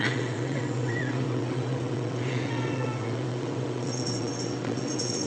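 RagaMuffin kitten giving a soft, quiet meow about two and a half seconds in, after a brief chirp near the start. A steady low hum runs underneath, and a light high-pitched rattling comes near the end.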